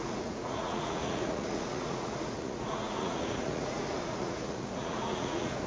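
Concept2 rowing machine's fan flywheel whooshing steadily, surging with each stroke about every two seconds.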